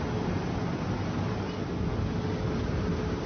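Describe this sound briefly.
KTM Komuter electric train pulling into the platform.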